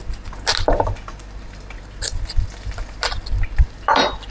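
Knife cutting the green leaves off a raw cauliflower head: a handful of crisp, separate crunches as the blade snaps through the leaf stalks, with a longer crackling snap near the end.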